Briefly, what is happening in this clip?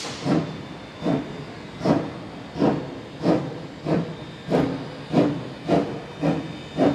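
Queensland Railways BB18¼ class steam locomotive.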